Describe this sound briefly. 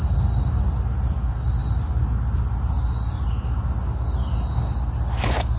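Steady high-pitched trilling of an insect chorus.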